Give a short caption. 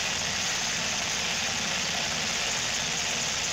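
UH-60 Black Hawk helicopter running on the ground with its turbines and rotor turning.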